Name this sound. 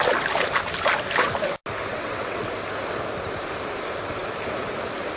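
water splash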